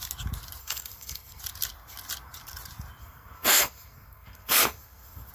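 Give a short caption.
Swiss Army knife awl being twisted through a hole in a green wooden stick to ream it wider: faint, irregular scraping and ticking of steel on wood.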